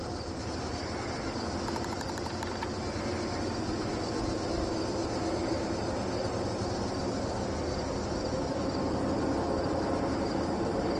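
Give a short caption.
Outdoor ambience: insects chirping steadily over a low background rumble.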